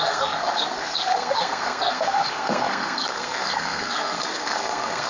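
A horse cantering a show-jumping course, its hoofbeats on the arena surface, with one heavier thud about two and a half seconds in.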